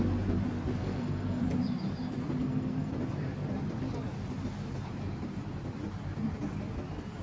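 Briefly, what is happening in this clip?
Street traffic.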